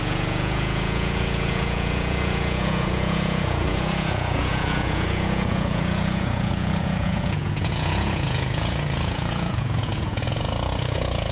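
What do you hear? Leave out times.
Wheel Horse garden tractor engines running hard under load on a steep hill climb, the pitch rising and falling as the throttle changes.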